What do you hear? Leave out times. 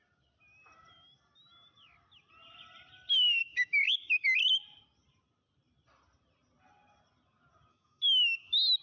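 Oriental magpie-robin singing.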